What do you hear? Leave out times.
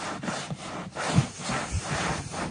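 A cloth rubbing back and forth over a seat cover's upholstery in quick, repeated wiping strokes. The cloth is damp with WD-40 and is wiping wax marker lines off the new cover.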